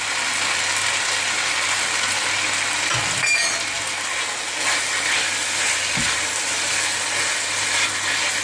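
Potato and vegetable stuffing sizzling steadily in a frying pan, with one sharp click about three seconds in. Near the end it is stirred with a wooden spatula.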